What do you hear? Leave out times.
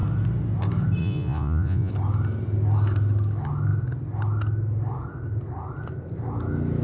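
Small clicks and knocks of the plastic casing and parts of a mini nano mist sprayer being handled and fitted back together.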